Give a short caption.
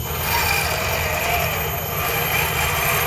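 Electric scale RC crawler trucks driving down a dirt trail slope.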